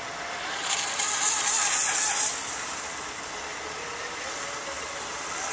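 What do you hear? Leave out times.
Small boat's motor running as it moves across the water, a whine that glides up and down in pitch.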